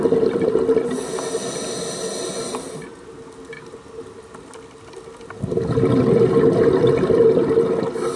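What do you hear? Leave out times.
Scuba regulator breathing underwater.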